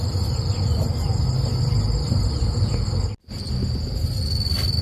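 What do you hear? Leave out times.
Insects trilling in a steady high chorus over a low background rumble.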